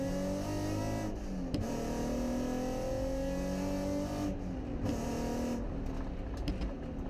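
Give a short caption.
Rally car's engine heard from inside the cabin at stage pace, revving up and dropping back with each gear change.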